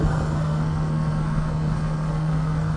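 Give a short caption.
Car engine and road noise.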